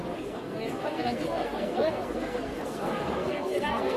Namur, Belgique - Crowded bars
On the Vegetable-Market Square and gradually walking on the Chanoine-Descamps square. The bars are crowded. They welcome a student population who is already drunk. Many tables are overloaded with the meter, a term we use to describe a meter of beer glasses in a rack. Many students practice the "affond", it's a student tradition which consists of drinking a complete beer as quickly as possible. Then, the glass bottle is shattered on the ground or the plastic crushed with the foot. The atmosphere is crazy and festive, it screams everywhere.